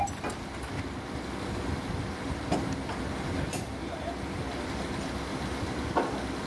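A crane's engine running at a steady low rumble, with faint voices of workers over it.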